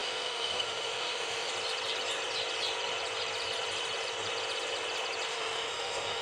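Steady aquarium background noise: a constant low hum with a faint fizzing crackle of tiny ticks over it, unchanged throughout and with no distinct events.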